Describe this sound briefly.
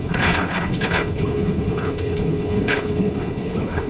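Twilight Express passenger coach running on the rails, heard from inside the car.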